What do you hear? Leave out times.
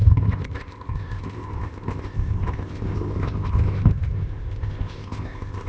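Mountain bike riding down dirt singletrack, heard from a bike-mounted action camera: heavy wind rumble on the microphone with tyre noise and frequent rattles and knocks as the bike goes over bumps. A faint steady high whine runs underneath.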